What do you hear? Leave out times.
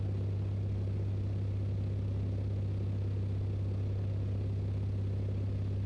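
Single-engine light airplane's engine and propeller running steadily, loud from inside the cockpit.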